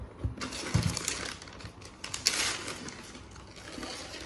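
A suede chukka boot with a crepe sole set down on a table with a few soft thumps in the first second, then rustling and handling noise as the second boot is taken out of its shoe box.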